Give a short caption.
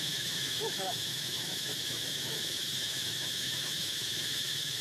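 Steady high-pitched chorus of insects, unchanging throughout.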